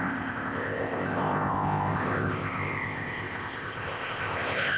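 A motor vehicle passing: a low engine rumble and road noise that swell to their loudest about one and a half seconds in and then fade.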